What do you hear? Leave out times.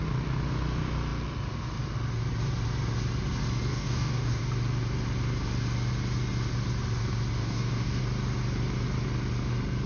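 Quad bike (ATV) engine running steadily, heard from aboard the machine as it crawls over a rough trail.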